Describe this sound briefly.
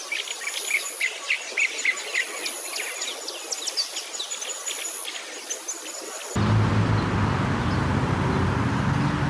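Songbirds chirping and singing, with a thin high repeating buzz above them.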